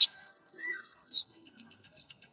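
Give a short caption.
Scaly-breasted munia (bondol peking) singing.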